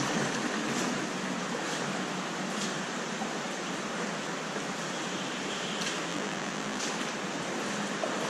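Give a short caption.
The Bigar, a small underground stream, running steadily over rocks inside the cave, with a few faint clicks scattered through it.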